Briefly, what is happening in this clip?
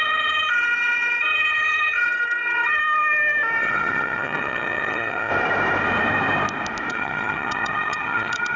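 German emergency vehicles' two-tone sirens (Martinshorn) sounding on call, the tones alternating in steps.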